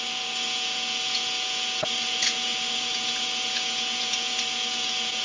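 Steady machine hum with an even hiss, with a few faint clicks of metal tools and parts being handled.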